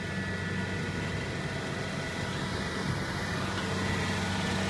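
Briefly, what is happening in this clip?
Kubota rice combine harvester's diesel engine running steadily under harvesting load.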